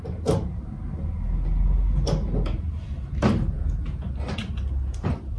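Irregular knocks and clicks of equipment being handled, about four louder ones among fainter taps, over a low steady hum.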